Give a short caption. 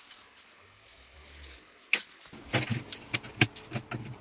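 A screwdriver clicking and scraping against a refrigerator's plastic liner as an LED light strip is pried out, with a quick string of sharp plastic clicks and rattles.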